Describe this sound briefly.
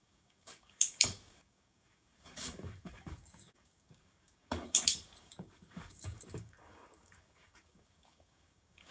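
A dog's paws scratching and tapping at a cardboard box in separate short bouts, with quiet between them.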